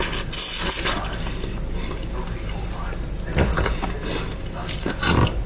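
Mouth sounds of eating stewed chicken feet by hand: a loud slurp about half a second in, then a few quieter chewing and sucking sounds in the middle and near the end.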